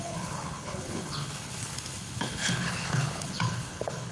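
Dumplings boiling in a pan of water while a metal ladle stirs them, scraping and tapping against the pan now and then. A sharp metallic clink near the end is the loudest sound.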